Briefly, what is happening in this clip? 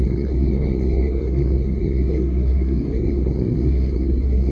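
Fire hose nozzle spraying a high-pressure water jet, heard as a steady rushing noise over a low rumble.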